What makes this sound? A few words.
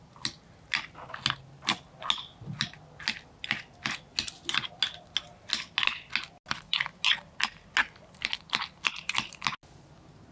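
spoon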